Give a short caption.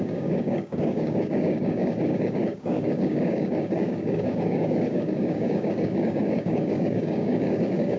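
A gas forge burner that has just been lit, its flame rushing into a firebrick chamber.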